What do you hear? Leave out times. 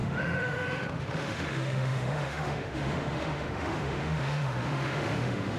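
MX1 motocross bikes' engines running and revving around the dirt track, a continuous racing drone.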